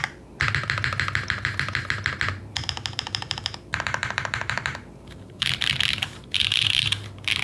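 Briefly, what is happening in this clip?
Iron165 R2 custom mechanical keyboard, with lubed Tungsten switches on a polypropylene plate and GMK keycaps, being typed on quickly.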